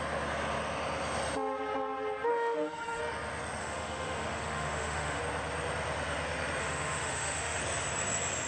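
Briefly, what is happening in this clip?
Indian Railways passenger coaches rolling slowly past on the rails with a steady rumble that grows louder as the WDP4D diesel locomotive at the rear draws near.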